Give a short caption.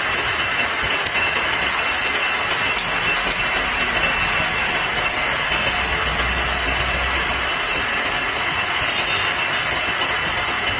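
Metal lathe running steadily, its chuck spinning while a tool bit cuts a threaded steel part, with a faint high whine.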